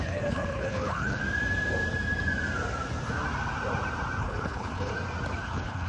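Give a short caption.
Emergency vehicle siren.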